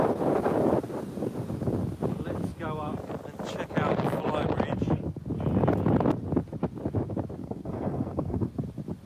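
Strong gusting wind buffeting the phone's microphone, a loud, uneven rumble that rises and falls with each gust and drowns out a man's voice.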